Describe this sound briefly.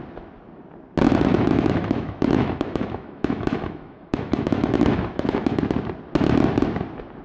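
Aerial fireworks display by Palmese Fireworks: shells bursting in dense, rapid-fire volleys of bangs.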